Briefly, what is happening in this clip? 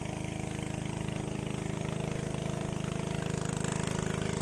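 A small engine running steadily at an even pitch.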